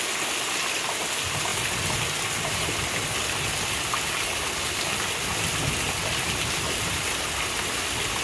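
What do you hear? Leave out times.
Heavy rain pouring steadily onto leaves and a waterlogged path, a constant even hiss.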